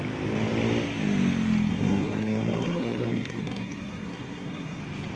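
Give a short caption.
Heavy road traffic, with vehicles idling and moving off at a jammed junction.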